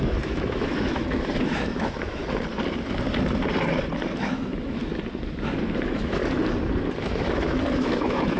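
Mountain bike riding fast down a dirt and stone trail: a continuous rush of tyre noise over loose ground, with many small knocks and rattles from the bike over rocks and roots, and wind buffeting the microphone.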